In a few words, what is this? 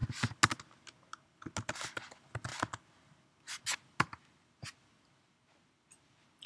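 keyboard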